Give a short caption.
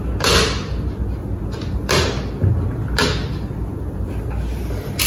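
Short swishing hisses, five stronger ones spread out with fainter ones between, from wet window-tint film being fitted and worked against a car door's glass.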